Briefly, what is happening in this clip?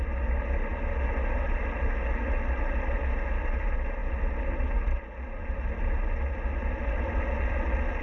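Steady road and wind rumble from a moving vehicle.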